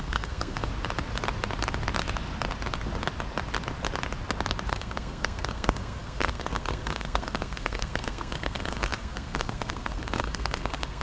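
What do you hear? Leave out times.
Steady rain, with a dense, continuous patter of close raindrop ticks over a hiss of falling rain.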